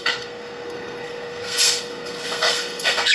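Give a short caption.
Pet budgerigars calling.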